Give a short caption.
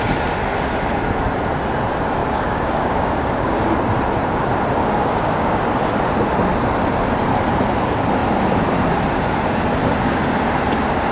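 The CFM56-7B turbofan engines of a Boeing 737-900ER on final approach make a steady, rushing roar that grows slowly louder as the jet nears the runway.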